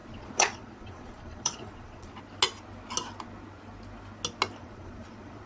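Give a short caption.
Metal spoon and fork clinking and scraping against a plate of rice, in scattered, irregular clicks, with a low steady hum underneath.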